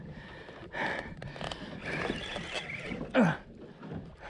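A man's hard, strained breathing and grunting as he pulls against a big fish on a heavy spinning rod, with one loud falling groan about three seconds in.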